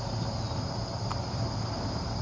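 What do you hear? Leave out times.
A fishing boat's engine running low and steady.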